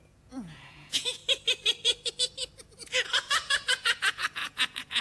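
A man laughing hard, a fast, high-pitched "ha-ha-ha" of about six pulses a second, in two long bouts with a short break about two and a half seconds in.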